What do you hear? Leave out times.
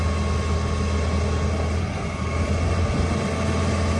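John Deere 350D LC excavator's six-cylinder diesel engine running steadily.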